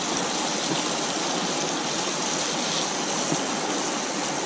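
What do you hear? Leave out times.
Steady rushing of a river's flowing water.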